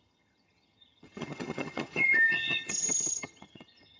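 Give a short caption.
Northern cardinal singing.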